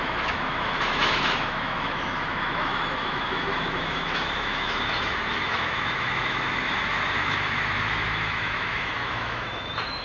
abladen von beladenen paletten mit elektrischem hubwagen und gabelstabler von einem lkw, mittags
soundmap nrw:
social ambiences, topographic fieldrecordings